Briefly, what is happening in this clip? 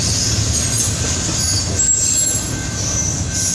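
Double-stack intermodal freight train rolling past on steel wheels: a steady low rumble with high-pitched wheel squeals coming and going throughout.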